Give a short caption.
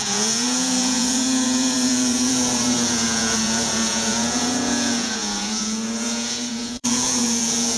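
Two-stroke snowmobile engine running hard at high revs under load, its pitch dipping and rising with the throttle.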